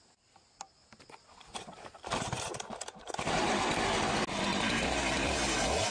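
A two-stroke chainsaw starts up about two seconds in, sputtering briefly before it catches, then runs loud and steady at high speed.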